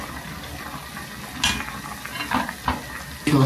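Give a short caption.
Ramen broth bubbling softly in a metal pot on a portable gas burner, with a few sharp clicks of chopsticks knocking against the pot as the noodles are stirred in.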